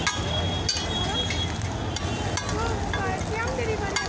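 Egg sizzling as it fries on a flat iron griddle, with a metal spatula scraping and clicking sharply against the griddle a few times.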